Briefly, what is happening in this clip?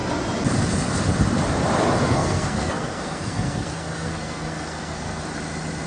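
Steam locomotive on the line by the platform.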